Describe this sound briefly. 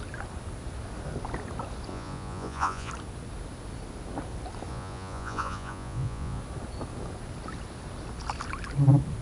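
Oars of an inflatable boat being rowed: the blades dip, splash and drip.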